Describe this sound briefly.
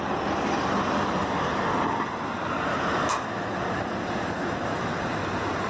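Heavy diesel dump trucks and other road traffic passing: a continuous engine drone and tyre noise.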